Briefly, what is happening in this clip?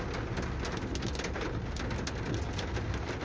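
Hail and heavy rain pelting a car's roof and windshield, heard from inside the car as a loud, dense, unbroken patter of sharp hits.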